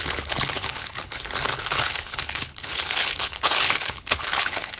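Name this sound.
plastic packaging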